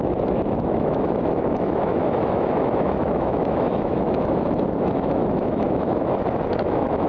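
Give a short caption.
Steady rushing wind on the microphone of a camera worn by a skier descending fast through deep powder, with a few faint ticks.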